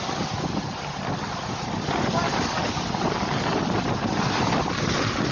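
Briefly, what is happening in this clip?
Wind gusting on the microphone on the deck of a moving boat, over the rush of the water below.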